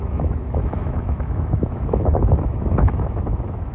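Pilatus PC-12 NG's single PT6A turboprop engine and propeller droning overhead as the aircraft climbs away after takeoff: a deep rumble with a crackling edge, a little quieter near the end.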